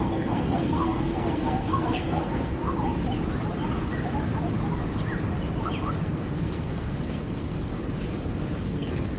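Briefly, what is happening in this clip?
Many short, high chirping calls scattered and overlapping throughout.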